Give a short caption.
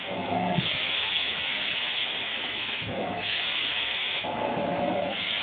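Vacuum cleaner running.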